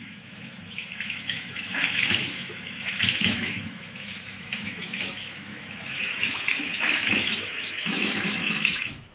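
Kitchen mixer tap running into a sink, the water splashing over wet cloth as it is rinsed by hand. The flow stops shortly before the end as the tap is turned off.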